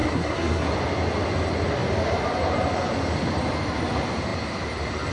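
Steady rumble and hiss of a model railway exhibition hall with a constant low hum, the kind of running noise model trains make on a layout; no single event stands out.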